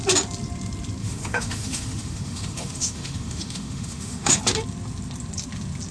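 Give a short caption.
Okonomiyaki, a cabbage-and-pork batter pancake, sizzling steadily in hot oil in a non-stick frying pan.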